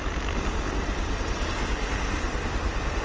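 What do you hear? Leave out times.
Steady engine noise: a low rumble with a fast, even pulse that holds unchanged, over a background hiss.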